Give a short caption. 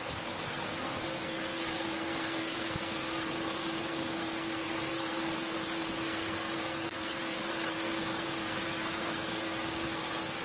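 Steady machine hum with an even hiss and a constant mid-pitched tone, like a motor running in the room, with a few faint ticks.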